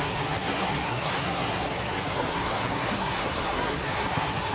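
A steam traction engine running past at close range, making a steady, dense mechanical clatter.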